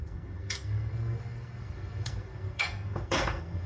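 Metal kitchen tongs clicking and clinking against a frying pan and plate as chicken fillets are set into the sauce: four sharp clicks, the loudest near the end. A low steady hum runs underneath.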